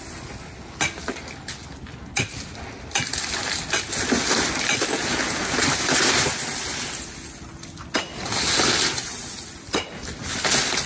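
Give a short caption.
Baseball bat smashing plate-glass windows, a dozen or so hard strikes at irregular intervals, each one shattering the glass with broken shards clinking and falling after it.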